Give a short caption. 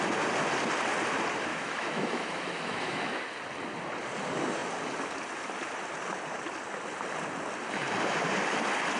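Small waves breaking and washing up a shingle beach.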